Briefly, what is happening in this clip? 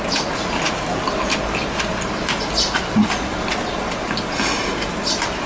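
A person chewing a mouthful of food.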